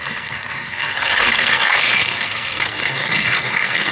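Battery-powered TrackMaster toy train engine running on plastic track: a geared motor whining and rattling, starting up about a second in and running on steadily.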